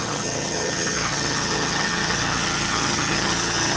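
A small engine running steadily at a constant speed, with no change in pitch.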